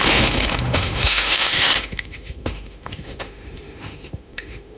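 Tissue paper crinkling and rustling as it is pulled back in a shoebox, for about two seconds. It then cuts off suddenly, leaving only a few faint clicks.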